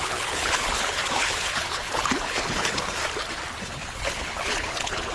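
Sea water washing and splashing along the shore, a steady rushing noise with small splashes.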